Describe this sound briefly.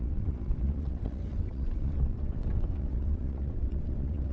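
Road noise inside a car driving on an unpaved dirt road: a steady low rumble of the tyres and engine, with a few brief knocks and rattles from the rough surface.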